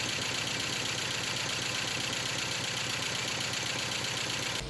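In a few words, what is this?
car engine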